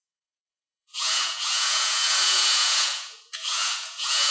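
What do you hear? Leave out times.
Cordless drill boring pilot holes into a timber architrave, so the screws for a roller blind bracket won't split the wood. The drill runs in four spells.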